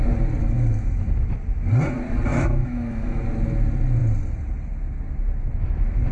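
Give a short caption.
Dodge Charger Daytona's 5.7-litre HEMI V8 idling with a deep rumble and being revved.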